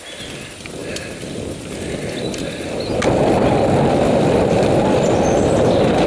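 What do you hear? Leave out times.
Mountain bike ridden along a sandy dirt forest trail.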